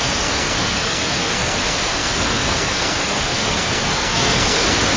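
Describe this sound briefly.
TV static: a continuous, even hiss, brightest in the high range.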